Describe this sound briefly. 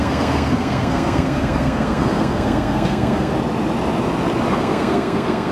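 Diesel single-deck buses pulling away and turning, engines running under load.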